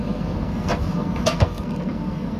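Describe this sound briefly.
JCB 3DX backhoe loader's diesel engine running steadily under load while the backhoe digs soil.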